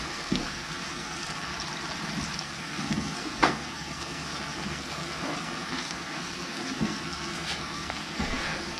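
Chopped garlic sizzling in olive oil in a skillet over low heat, a steady hiss. One sharp click about three and a half seconds in.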